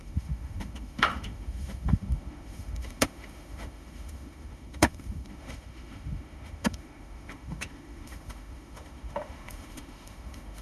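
Hoes digging into hard, dry soil: irregular knocks and sharp clicks as the blades strike earth and clods, with the loudest strikes in the first half and softer ones later.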